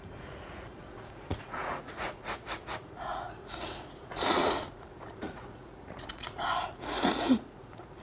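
A person slurping ramyeon noodles, with a loud slurp about halfway through and another near the end, and short mouth or chopstick clicks before them.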